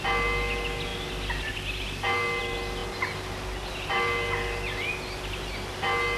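Church bell tolling: four single strokes about two seconds apart, each ringing on and fading away.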